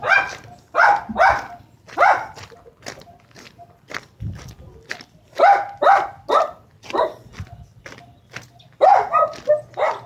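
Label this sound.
dog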